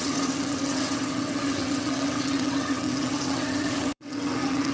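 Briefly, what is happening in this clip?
Mutton pieces frying and sizzling in a pan, with a steady low hum underneath.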